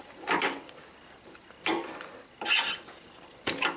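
Flat-blade screwdriver prying a rubber fuel hose off the metal outlet nipple of a motorcycle fuel petcock: four short scraping clicks about a second apart, the third a little longer.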